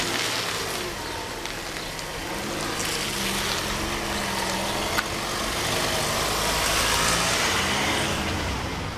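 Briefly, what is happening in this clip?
A motor vehicle engine running with a low rumble.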